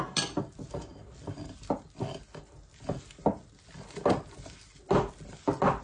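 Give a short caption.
Glass mixing bowl knocking and clinking as hands knead a crumbly milk-powder dough in it: about a dozen irregular knocks.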